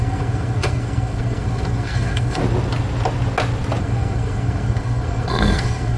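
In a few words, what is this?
RAM stick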